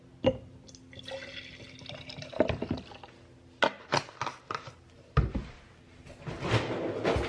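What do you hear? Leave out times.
Coffee poured into a glass carafe: splashing liquid in several spells, with sharp knocks and clinks of glass in between.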